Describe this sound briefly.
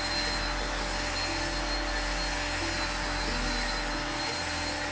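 Cordless drill with a round scrub brush spinning against car floor carpet: a steady motor whine over the scrubbing hiss of the bristles.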